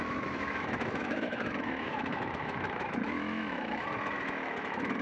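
KTM EXC enduro motorcycle engine running under the rider on a dirt trail, with the throttle blipped so the revs rise and fall twice past the middle.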